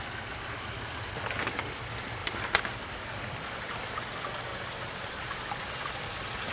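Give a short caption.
Water rushing and trickling steadily down a rock-lined garden stream and over a small stone waterfall into a backyard pond.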